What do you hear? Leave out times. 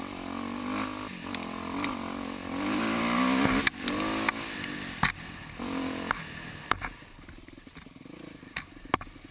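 Dirt bike engine revving and falling back in bursts as it is ridden along a wooded trail, with sharp knocks and clatter from the bike over rough ground.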